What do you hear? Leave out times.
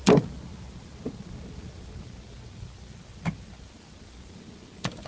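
Sharp knocks on a car as a magpie swoops at it and strikes it.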